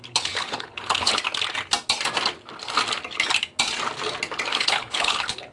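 Green mussel shells clattering and scraping against each other and the cooking pan as the mussels are stirred in sauce: a dense, irregular run of clicks and clatters.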